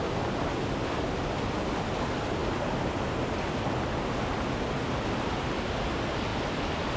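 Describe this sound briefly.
Waterfall: a steady, loud rush of falling water.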